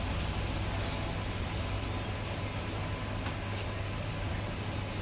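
Steady low rumble of busy background noise, like traffic and machinery, with a few faint ticks of a cleaver against the chopping board as the goose is sliced.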